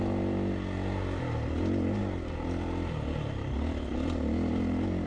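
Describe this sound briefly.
Dirt bike engine running under way on a rough trail, its pitch rising and falling over and over as the throttle is worked on and off.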